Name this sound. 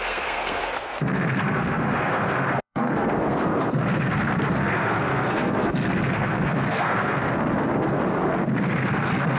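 machine gun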